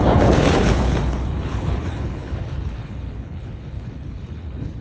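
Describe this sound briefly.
Blast wave from the Beirut port ammonium nitrate explosion hitting the building.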